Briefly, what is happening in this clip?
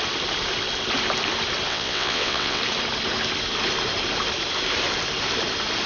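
Steady wash of water along the hull of a river tour boat under way, with a faint steady motor hum underneath.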